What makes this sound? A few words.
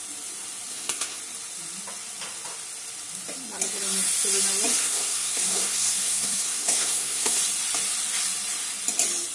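frying pan stirring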